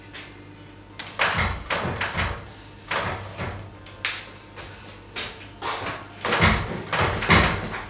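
A bristle brush dragged and dabbed across a stretched canvas, laying on oil paint in a series of short scratchy strokes, about one or two a second, starting about one and a half seconds in.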